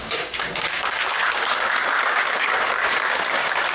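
A small group of people applauding: a few scattered claps, then steady clapping from about a second in.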